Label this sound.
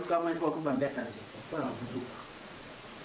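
speech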